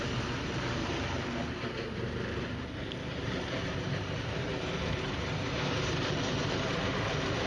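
A 1969 Jiger six-wheel ATV, re-powered with a 6.5-horsepower engine, running steadily as it drives.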